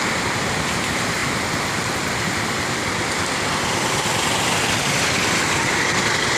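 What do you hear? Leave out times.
Street traffic at a town intersection.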